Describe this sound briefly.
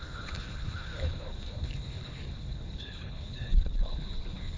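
Outdoor morning ambience.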